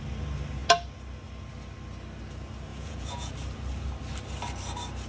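Wire brush scrubbing old gasket residue off the oil pan sealing surface of the 5.3 LS4 V8's block, in repeated rasping strokes. A single sharp ping about half a second in is the loudest moment.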